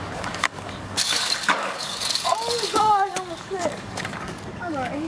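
Short bits of people's voices over a steady rushing noise, with a sharp knock about half a second in.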